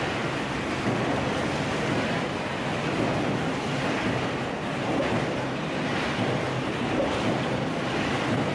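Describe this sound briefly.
Steady, dense machinery noise of an 18-litre square can body production line running, with small irregular knocks in it and no clear rhythm.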